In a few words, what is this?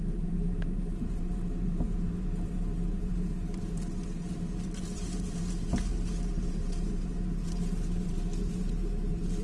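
paper rustling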